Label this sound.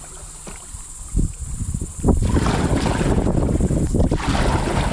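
kayak paddling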